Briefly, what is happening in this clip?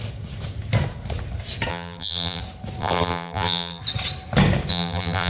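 Badminton doubles rally.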